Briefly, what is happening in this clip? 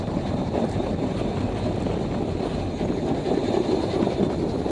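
Narrow-gauge railway carriage rolling along the track at speed, a steady deep rumble of wheels on rails, heard from an open carriage.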